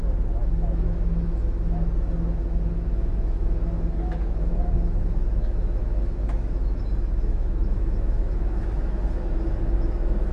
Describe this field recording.
construction site at the Mateckiego street. Once a small and quiet housing complex grew over the years. New apartments are being build all around the area. Construction site sounds bother the inhabitants as the works start around five in the morning, also at weekends. Only the deer that live on the grassland nearby don't seem to care. Even when there are heavy thumps and noise from the site, they don't even wake up from their sleep. The construction impacts the inhabitants on many levels. Grass spots where people used to walk their dogs have been fenced to store the building materials. A makeshift soccer field has been removed as well. Usual sounds of kids playing soccer also therefore vanished from regular weekend soundscape. (roland r-07)